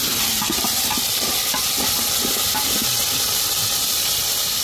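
Food frying with a steady sizzle, with a few light knocks scattered through it.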